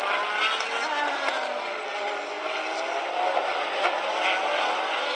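A pack of GT1 and GT2 race cars, among them a Ferrari F430 and a Maserati MC12, going through a corner. Several engines overlap, their pitches rising and falling as they lift, shift and accelerate.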